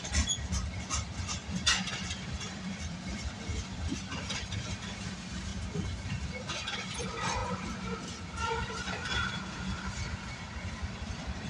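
CSX freight train of tank cars rolling past a grade crossing: a steady low rumble of steel wheels on rail with scattered clicks and clanks. It grows louder near the end as a diesel locomotive comes by.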